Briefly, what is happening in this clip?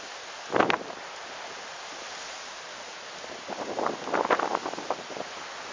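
Wind blowing steadily across the microphone, with clothing rustling as layers are pulled off.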